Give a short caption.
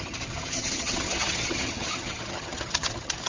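Polenta slices sizzling in hot olive oil in a skillet.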